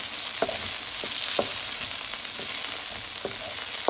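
Dried fish, onions and garlic sizzling in mustard oil in a frying pan, with a wooden spatula stirring and scraping the pan in short strokes, roughly two a second.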